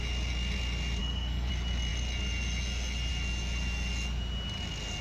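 Milwaukee cordless angle grinder grinding a steel sawmill carriage dog, a steady high whine with a hiss of abrasive on steel. It starts a moment in and is squaring off the dog's worn, rounded face to a straight, sharp edge.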